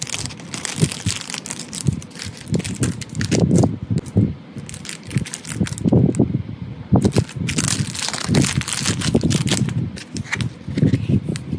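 Clear plastic wrapping on a boxed photo card set crinkling and crackling in irregular bursts as it is handled and unwrapped by hand, with soft knocks of card and box between.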